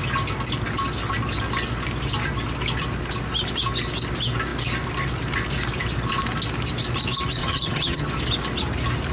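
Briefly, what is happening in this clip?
Water from a garden bird-bath fountain trickling steadily.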